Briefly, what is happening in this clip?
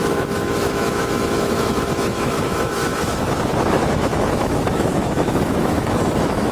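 A small passenger boat's motor running steadily under way, mixed with wind buffeting the microphone.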